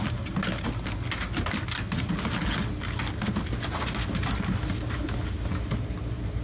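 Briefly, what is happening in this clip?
German Shepherd puppies scrabbling and playing on the floor of a hard plastic kiddie pool.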